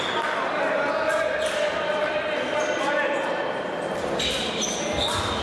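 Épée fencers' footwork on the piste: a few steps and stamps thudding on the strip as they move on guard.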